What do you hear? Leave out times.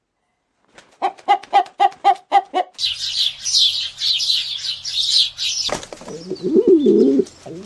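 Birdsong in several parts.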